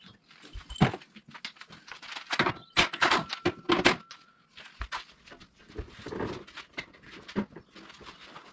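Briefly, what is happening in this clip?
Workshop work under a car on a lift.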